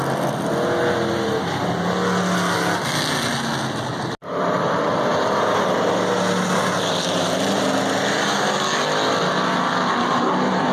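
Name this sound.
race car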